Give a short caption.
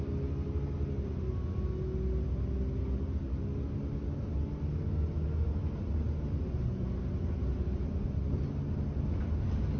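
Single-deck bus's diesel engine and road noise heard from inside the saloon while driving.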